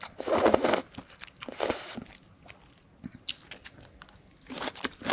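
Close-miked slurping of corn noodles from spicy mala tang broth, two noisy slurps in the first two seconds, followed by chewing and wet mouth clicks, with more eating noises near the end.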